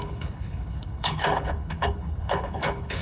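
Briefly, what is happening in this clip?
Scissor jack being lowered slowly by turning its screw with a 3/4-inch combination wrench: a string of short, irregular metal clicks and clinks, with pauses between turns, over a low steady rumble.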